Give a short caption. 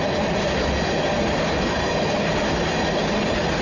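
Freight train of tank cars rolling past close by: a steady, loud rumble and clatter of steel wheels on the rails that does not let up.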